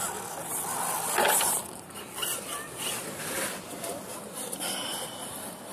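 Axial Honcho radio-controlled rock crawler scraping and knocking over rocks, with one sharp knock about one and a half seconds in.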